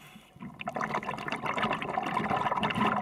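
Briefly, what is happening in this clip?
Scuba diver breathing through a regulator underwater.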